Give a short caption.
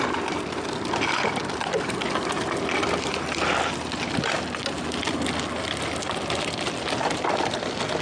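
A fishing reel being wound in while playing a hard-pulling fish, giving faint scattered clicks and handling rustle.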